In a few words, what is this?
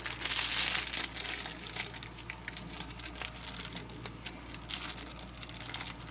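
plastic bag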